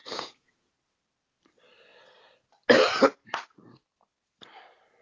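A person coughing: one short cough, then a louder run of two or three coughs about three seconds in, and a weaker cough near the end.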